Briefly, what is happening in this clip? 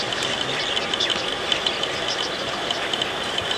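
Insects buzzing in a steady high drone, with many short bird chirps over it.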